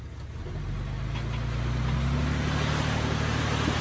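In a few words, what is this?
diesel engine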